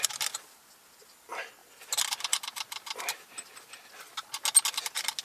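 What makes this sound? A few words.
milling machine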